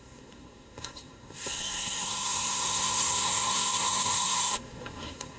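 ES121 electric screwdriver's small motor spinning a homemade pin chuck with a fine drill bit. It starts about a second in, rises quickly to a steady high whine, runs for about three seconds and cuts off suddenly. Near the end come a couple of light clicks as the tool is laid on a wooden table.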